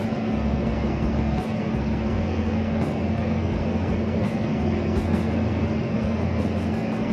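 Steady hum of an electrical switchgear room: a constant mains drone over an even rush of ventilation or air-handling fans.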